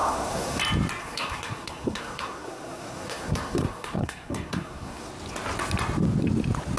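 A bronze horse sculpture, cast to look like driftwood, tapped and knocked by hand in a quick irregular run. Several strikes leave a short metallic ring, the sign that the 'wood' is actually metal.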